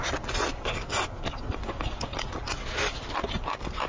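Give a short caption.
Close-miked wet chewing and lip-smacking on braised fatty pork: a quick, irregular run of sticky clicks and smacks.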